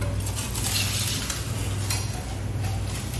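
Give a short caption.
Long knife drawn along the backbone of a giant bluefin tuna, with scattered clicks and scrapes of the blade against bone, over a steady low hum.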